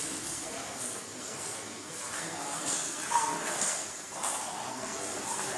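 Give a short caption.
Indistinct talk between people, broken by a few scattered sharp clicks or taps.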